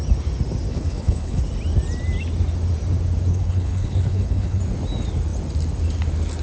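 Outdoor field ambience: a steady low rumble with a few faint bird chirps, two short rising calls about one and a half seconds in.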